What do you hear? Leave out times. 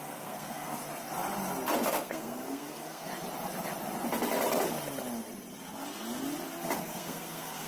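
Street-race car engines revving in short blips.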